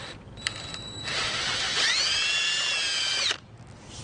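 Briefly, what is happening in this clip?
Handheld power drill boring out a wooden plug in a chair leg, stepping up through larger bits. Three longer runs in which the motor's whine rises as it comes up to speed.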